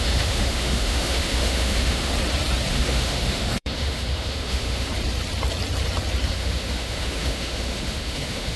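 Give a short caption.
Heavy rain falling steadily on ground and leaves.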